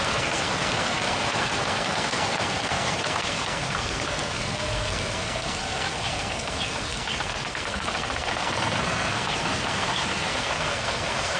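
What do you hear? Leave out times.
Steady rain falling.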